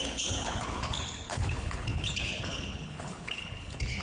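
Badminton rally: rackets knocking the shuttlecock, sneakers squeaking on the wooden court floor and feet thudding.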